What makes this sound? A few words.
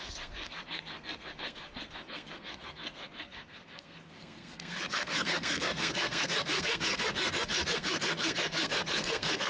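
hand saw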